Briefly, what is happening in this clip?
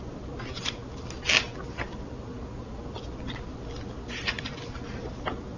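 Pages of a glossy paper booklet being turned by hand: a string of short paper swishes and rustles.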